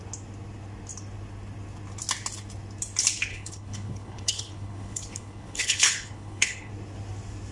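A few short, crisp cracks and clicks as an eggshell is pulled apart by hand over a bowl, over a faint steady low hum.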